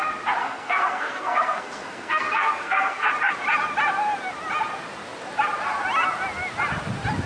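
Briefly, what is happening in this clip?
Whippets giving high-pitched yelps and barks in quick clusters.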